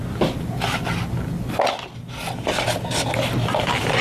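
Handling noise from a paper-cup wind-up toy: a paper clip hook and cardboard wheel being worked by hand, giving light scattered clicks and rustles, with one sharper click a bit under two seconds in.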